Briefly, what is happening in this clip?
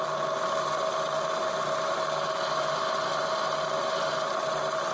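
A short hissing blast from a compressed-air blow gun.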